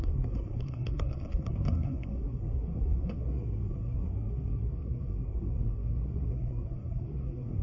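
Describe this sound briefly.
Car interior noise while driving on a wet road: a steady low rumble of engine and tyres, with a few faint clicks.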